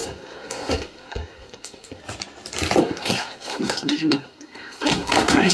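Hands picking at and tearing packing tape on a taped cardboard parcel, with crinkling and scattered small clicks and knocks against the box.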